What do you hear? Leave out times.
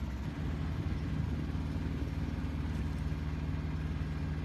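Alberg 30 sailboat's inboard engine running steadily under way.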